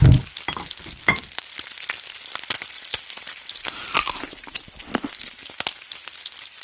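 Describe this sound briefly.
Food sizzling and crackling in a hot frying pan.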